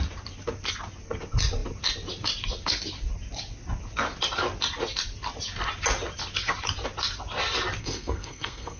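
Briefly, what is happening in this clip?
Chewing and biting on pork leg and rice, with frequent sharp wet mouth clicks.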